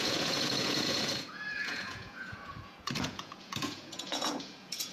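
Sewing machine running, stitching for about a second and a half and then stopping. A few sharp knocks follow as the work is handled at the machine.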